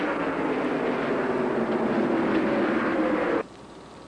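V8 engines of NASCAR Modified stock cars running at racing speed, their note falling slowly. The sound cuts out for under a second near the end, then returns.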